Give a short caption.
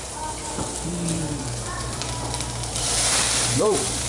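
Chicken frying in a little oil in a cast iron skillet, sizzling and spitting because the chicken is still wet.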